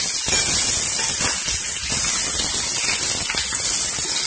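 Chopped mixed vegetables sizzling in oil in a kadai as they are sautéed, a steady frying hiss with a few faint scrapes of the spatula.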